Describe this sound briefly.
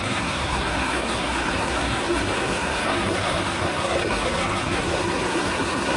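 Tefal Blendforce 400 W countertop blender running, grinding red onion, chillies and garlic into a spice paste.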